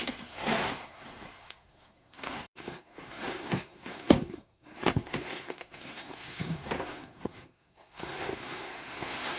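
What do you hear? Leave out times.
Irregular bursts of rustling and crinkling from things being handled, stopping and starting.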